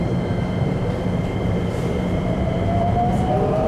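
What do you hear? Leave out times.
Keikyu New 1000 series train with Toyo IGBT-VVVF inverter pulling away, heard from inside the car: over the steady rumble of the running train.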